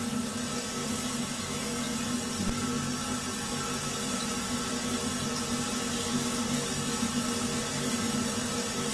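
A steady droning hum over a rushing noise, holding several low tones, that dips suddenly about two and a half seconds in and again near the end, then swells back up.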